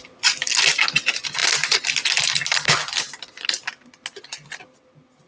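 The wrapper of a Gypsy Queen baseball card pack crinkling and tearing as it is pulled open by hand, stopping about three and a half seconds in. A few faint ticks follow as the cards are handled.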